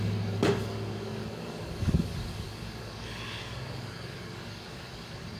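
Handling noises: a sharp click under a second in and a low thump about two seconds in, over a low steady hum that fades away.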